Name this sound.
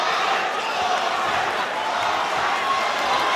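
boxing ring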